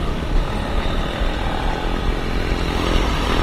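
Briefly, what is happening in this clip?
Wind rumble on an action camera during a bicycle ride.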